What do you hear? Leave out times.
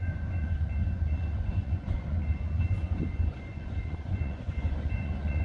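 Herzog rail work train approaching: a low rumble of engine and wheels that grows steadily louder as it nears.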